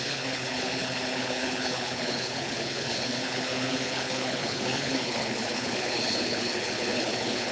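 Tarot 680 quadcopter's four motors and propellers running in low hover, a steady buzzing whir of several tones whose pitch wavers slightly.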